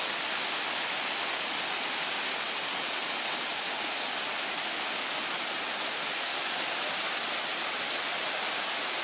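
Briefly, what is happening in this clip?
Close small waterfall: water pouring and splashing over rock ledges in a steady rushing hiss.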